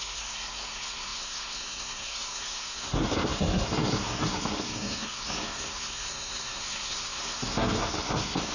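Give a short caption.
Heavy downpour hissing steadily, with thunder.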